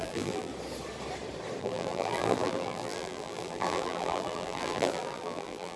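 Bowling alley din: bowling balls rumbling down the wooden lanes, with sharp pin crashes and clatters several times.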